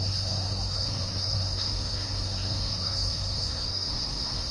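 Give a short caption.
Steady high-pitched chorus of insects in the woods.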